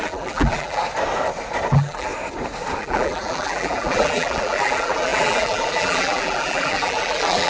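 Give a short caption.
Fire hose nozzle opened up.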